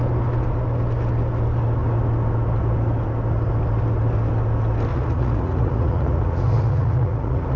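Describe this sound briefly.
Honda Gold Wing touring motorcycle engine running at a steady cruise, heard from the saddle, with wind and road noise.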